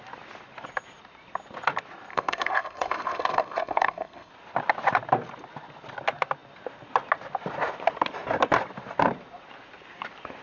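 Irregular clicks, taps and short rustles of packaging being handled: items are lifted out of a cardboard box and set down on a glass tabletop, in clusters with short quiet gaps.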